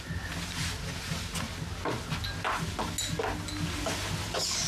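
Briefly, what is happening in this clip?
Household movement sounds: a string of small knocks and clicks, like a door and cupboard being handled, and footsteps.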